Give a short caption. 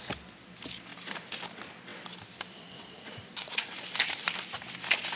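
Paper rustling and pages turning as people handle service leaflets, with scattered soft knocks.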